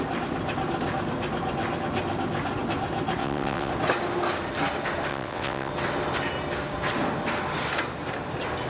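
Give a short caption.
Belt-driven steel rolling mill running with a steady clattering din and frequent metallic clanks as a red-hot steel plate is fed between its rollers with tongs.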